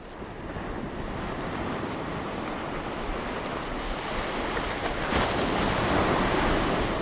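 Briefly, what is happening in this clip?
Ocean surf breaking and washing onto a sandy beach.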